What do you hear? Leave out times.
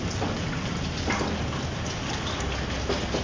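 Water from a kitchen tap running and splashing over hands being washed in a stainless steel sink. It starts abruptly a moment in and goes on steadily, with small splashes throughout.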